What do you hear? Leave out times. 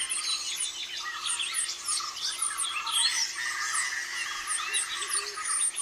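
Many birds chirping and calling at once: dense, overlapping high-pitched chirps with some trills, over a faint steady hum.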